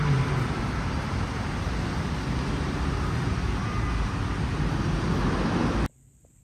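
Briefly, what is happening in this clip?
Motor vehicle noise.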